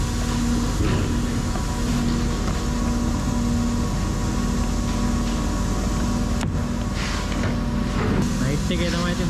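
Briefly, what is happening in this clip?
Steady drone of machinery in a plastic bucket factory.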